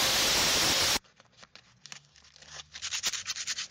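Angle grinder grinding a small sheet-metal clamp part, a loud hiss that cuts off abruptly about a second in. Then come quieter scrapes and, near the end, a quick run of sharp metallic clicks as the small metal part is handled.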